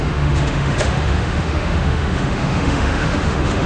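Steady low rumble of road traffic and outdoor street background, with a few light clicks.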